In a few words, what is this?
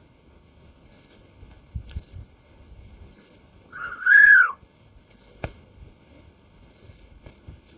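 bird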